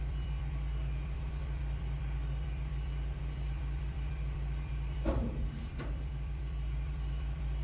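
Recovery truck's engine running steadily at a low idle while its loader crane works, with two or three short knocks a little before five and a half seconds in.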